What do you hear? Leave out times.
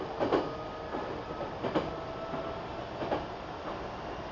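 Meitetsu 3300 series electric train running between stations, heard from on board.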